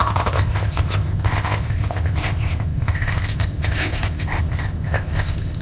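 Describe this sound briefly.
Scissors cutting through a sheet of crayon-shaded paper in short, irregular snips, over a steady low hum.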